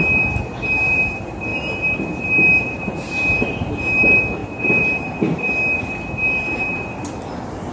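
Soft gulping as a person drinks coconut water straight from a young green coconut. Behind it a thin, steady high-pitched whine pulses on and off and stops shortly before the end.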